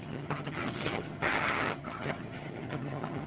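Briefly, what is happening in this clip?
Cardboard router packaging being pried open and handled: continual scraping and rubbing of cardboard with frequent small knocks, over a steady low hum.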